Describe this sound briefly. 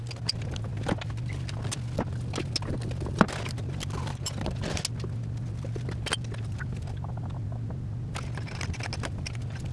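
Metal clinks, clicks and knocks from hands and tools working a commercial flushometer toilet valve, over a steady low hum.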